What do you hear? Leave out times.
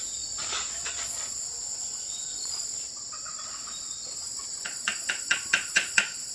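Steady shrill chorus of insects, with a quick run of sharp taps of a trowel on brick as bricks are laid in mortar.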